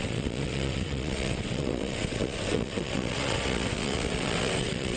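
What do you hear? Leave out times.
Racing kart engine heard onboard at close range, its revs rising and falling with the track.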